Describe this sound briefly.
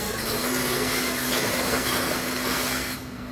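Hidromek 140 tracked excavator working, its engine and hydraulics giving a steady hum, with repeated clattering and scraping as the bucket digs into broken paving stones and rubble and dumps them into a steel dump-truck bed.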